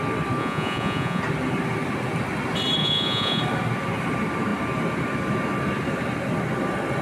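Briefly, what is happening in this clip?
Steady, loud roar of commercial kitchen gas burners under large cooking pots, with a thin steady whine through most of it.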